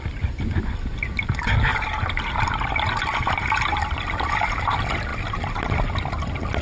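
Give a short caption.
Underwater sound through an action camera's housing: muffled gurgling and bubbling.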